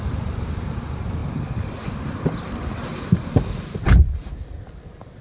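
Electric power-seat motor running as the seat is adjusted, with a few light clicks. A loud thump comes about four seconds in, after which the sound drops away.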